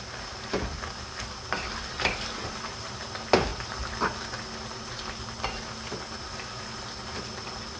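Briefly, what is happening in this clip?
Wooden spoon stirring a thick, creamy chicken and vegetable stew in a non-stick frying pan, with irregular knocks of the spoon against the pan over a steady faint hiss.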